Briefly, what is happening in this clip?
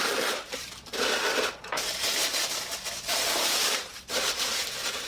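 White packing wrap crinkling and rustling as it is handled and pulled off a new blender, in several bouts with short pauses between.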